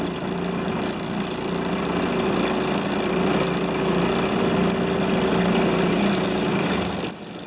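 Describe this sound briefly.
Small Parsun 5.8 hp tiller-steer outboard motor running under way, with water rushing past the hull; the sound swells and fades as the boat passes.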